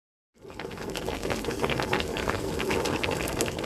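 Azuki beans boiling in a pot of water: a steady bubbling with many small pops, fading in about half a second in.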